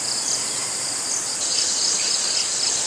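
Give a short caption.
A chorus of insects trilling steadily at high pitch.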